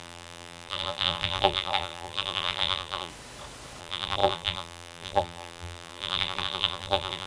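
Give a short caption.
Computer keyboard being typed on in several short bursts of rapid key clicks with pauses between: shell commands being entered at a terminal.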